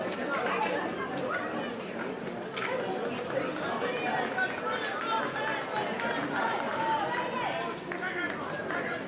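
Spectators chattering, several voices overlapping with no clear words.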